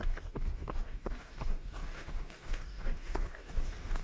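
Footsteps of shoes on an asphalt road at a steady pace, about two a second, over a low rumble of wind and movement on the body-carried camera's microphone.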